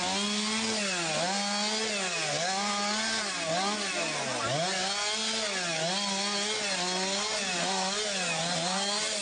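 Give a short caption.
A chainsaw cutting through the trunk and branches of a felled tree.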